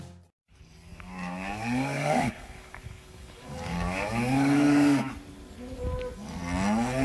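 A cow mooing three times, each call long and rising in pitch before it levels off, with short pauses between them.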